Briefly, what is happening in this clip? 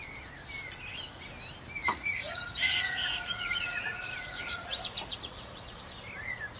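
Outdoor rural ambience: small birds chirping and twittering throughout.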